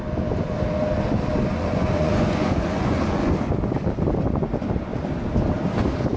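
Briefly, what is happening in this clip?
3ES5K electric freight locomotive passing close by, with a steady rumble and many wheel clicks over the rail joints.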